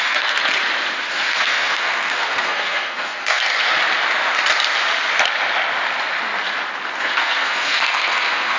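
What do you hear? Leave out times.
Ice hockey skates scraping and hissing across the ice, with sharp clacks of sticks and pucks scattered through.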